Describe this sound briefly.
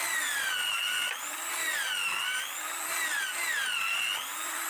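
Corded electric hand drill mounted in a drill press stand, running and boring holes into a block of wood.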